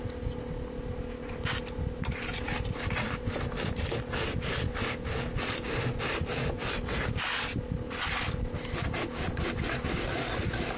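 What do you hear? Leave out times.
Steel scissor blade rubbed back and forth flat on a wet 400-grit sharpening stone: a quick, continuous run of gritty scraping strokes. A small axial muffin fan hums steadily underneath.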